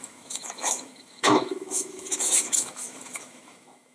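Cardstock being handled and set down on a craft mat: paper rustling and light tapping, with a knock about one and a half seconds in, then soft scratching of card.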